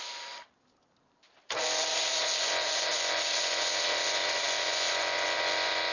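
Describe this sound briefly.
Kranzle pressure washer spraying snow foam through a foam cannon.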